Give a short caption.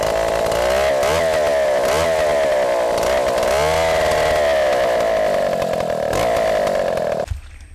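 Small two-stroke petrol engine of a handheld power auger running under load as it bores into peat soil, its revs wavering up and down.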